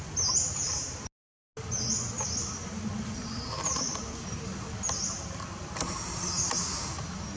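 A bird calling over and over with short, high chirps, mostly in pairs, every second or two, with a few sharp clicks in between. The sound cuts out completely for a moment about one and a half seconds in.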